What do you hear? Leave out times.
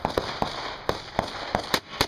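A shot timer's start beep.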